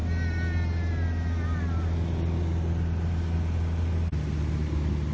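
Steady, loud drone of a Piper light aircraft's piston engine and propeller, heard from inside the cabin in flight. A high, falling voice-like sound rides over it in the first two seconds, and the drone's pitch shifts abruptly a little after four seconds in.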